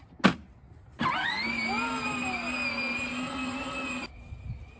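Power Wheels Dune Racer's upgraded 24-volt electric motors and gearboxes whining as the ride-on pulls away with two children aboard. The whine rises steadily in pitch for about three seconds and cuts off abruptly. A sharp click comes just before it starts.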